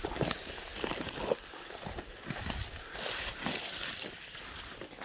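Irregular crunching and rustling of footsteps in shallow snow, with scattered short clicks over a faint hiss.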